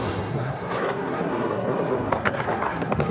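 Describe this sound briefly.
Skateboard wheels rolling steadily on the concrete of an indoor bowl, with a handful of sharp clacks from the board and trucks as it works the walls and lip.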